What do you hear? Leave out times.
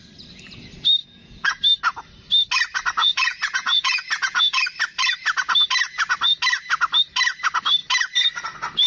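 Grey francolin calling.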